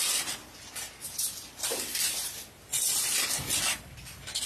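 Soft rustling of thin Bible pages being handled and turned, in several short, irregular rustles.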